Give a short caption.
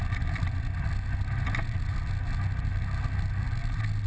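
Off-road vehicle engine running steadily under way along a rough dirt trail; its low drone rises and falls a little with the throttle, with a few brief knocks in the later part.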